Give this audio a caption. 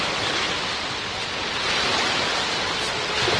Beach Near Dusk#4
This is the sound of Weymouth beach approaching dusk, recording the sea gently encroaching further inward.
beach, coast, sand, seaside, shore, waves